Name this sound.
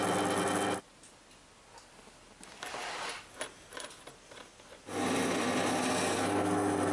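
drill press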